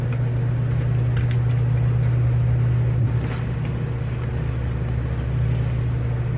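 A steady low machine hum, like an appliance or fan motor running, with a few light taps and knocks as a basting brush is dabbed over potatoes in a foil pan and dipped into a butter dish. The clearest knock comes about three seconds in.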